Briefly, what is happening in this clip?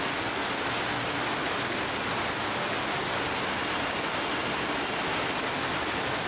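Heavy downpour of rain falling on leafy trees and shrubs, a steady, even hiss that holds unchanged throughout.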